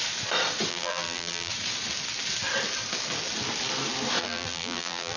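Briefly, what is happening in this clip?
Fried rice sizzling in a nonstick frying pan as it is stirred and tossed with a plastic spatula: a steady sizzle broken by sharp scrapes and taps of the spatula against the pan.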